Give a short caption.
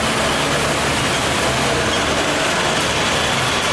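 Steady street traffic noise, with the low hum of heavy vehicle engines running close by.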